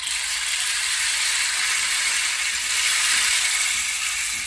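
Rain stick tipped over, its filling trickling down through the tube in a steady, rain-like hiss that fades out near the end.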